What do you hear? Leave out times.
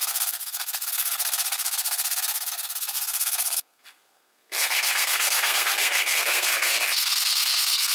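A sanding block rubbed by hand, back and forth over the painted, rusty steel head of a hatchet clamped in a vise, scouring off old paint and rust. The scratchy rasp runs in long spells and stops briefly a few times.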